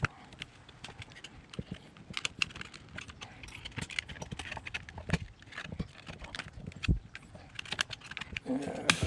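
Irregular small clicks and taps of hard plastic as the rear-door roller sunshade cassette of a BMW E39 is handled and pried at with a thin metal pick, to pop a plastic part out of position. There is a louder cluster of clicks near the end.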